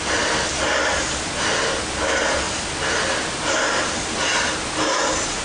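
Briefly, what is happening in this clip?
A man breathing hard between sets of pull-ups, winded.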